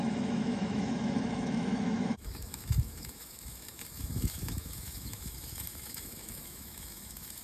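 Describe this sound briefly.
Handheld propane torch running with a steady roar as it lights lump charcoal in a kamado grill.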